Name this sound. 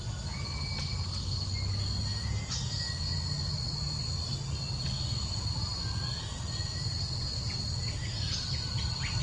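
insects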